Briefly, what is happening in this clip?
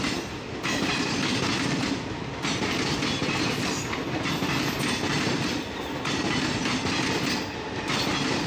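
Indian Railways passenger coaches rolling past on the track.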